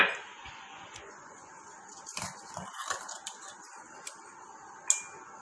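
A glass bowl knocks twice against a stone counter. Then come soft scraping and scattered clicks as ground licorice-root-and-milk paste is scooped by hand out of a stone mortar into the bowl, with a sharp glassy tap near the end.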